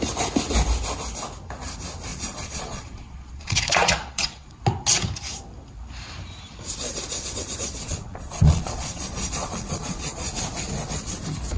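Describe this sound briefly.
Toothbrush scrubbing a white leather sneaker with a toothpaste and baking-soda paste: a steady scratchy rubbing of bristles on leather, broken by short pauses.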